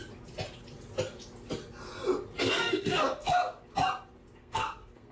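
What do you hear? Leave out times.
A man coughing in repeated fits, each of several short, harsh coughs, with brief pauses between fits; the coughing comes from a bug in his throat. Shower water runs faintly underneath.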